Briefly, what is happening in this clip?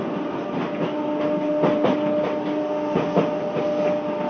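Odakyu 1000-series electric train heard from inside the car while running between stations.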